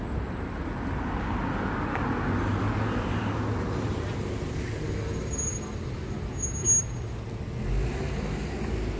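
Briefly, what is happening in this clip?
Street traffic ambience.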